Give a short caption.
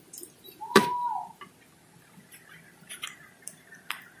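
Passenger-train wheels clicking and knocking irregularly over rail joints and the points of a turnout at low speed, heard from inside the coach.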